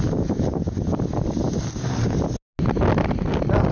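Wind buffeting the microphone in a steady low rumbling rush, dropping out for a moment at an edit about two and a half seconds in.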